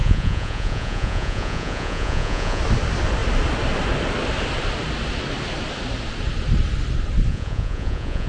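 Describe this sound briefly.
Surf washing onto a sandy beach.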